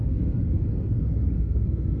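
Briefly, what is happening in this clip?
Steady, loud low rumble of a jet airliner heard from inside the cabin during the landing roll, with the engine's thrust reverser deployed.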